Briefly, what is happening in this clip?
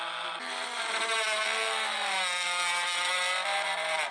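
Small handheld electric drill running as it drills into a PVC pipe union.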